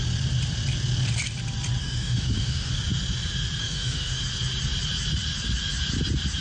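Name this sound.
motor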